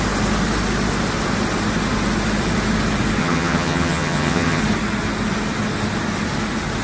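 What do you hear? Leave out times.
Steady noise from a Nilgiri Mountain Railway steam locomotive, heard in its cab: a dense hiss over a low hum.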